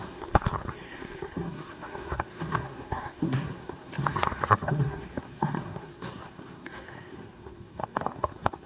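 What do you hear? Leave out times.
Irregular footsteps and small knocks, with rubbing handling noise from the handheld camera, as someone walks through an empty room and into a kitchen.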